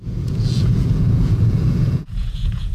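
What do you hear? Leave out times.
Steady road and tyre rumble inside a 2016 Toyota Prius's cabin as it drives.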